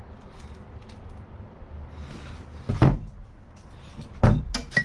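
Objects being handled inside a wooden trunk: soft rustling, a single sharp knock about three seconds in, then a quick run of knocks and clatters near the end as a metal-framed wall clock is set down among the contents.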